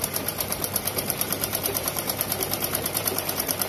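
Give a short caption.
Black straight-stitch sewing machine stitching fabric in fast, even runs of stitches.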